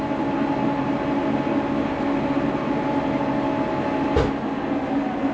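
Milling machine spindle and motor running with a steady hum, then a single clunk about four seconds in as the machine is switched off.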